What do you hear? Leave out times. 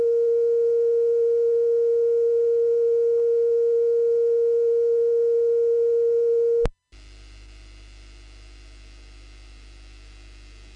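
A television station's sign-off test tone.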